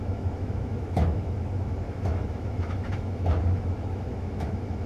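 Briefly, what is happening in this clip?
Inside a moving passenger train carriage: a steady low rumble from the running train, with irregular sharp clicks and knocks of the carriage fittings.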